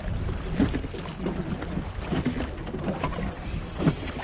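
Wind buffeting the microphone and sea water washing against a small boat's hull, with two sharp splashes, about a second in and near the end, from a hooked sea bass thrashing at the surface.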